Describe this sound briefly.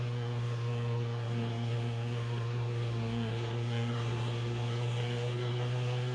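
Oliver farm tractor engine running steadily under load while pulling a tractor-pull sled, holding one low, even pitch.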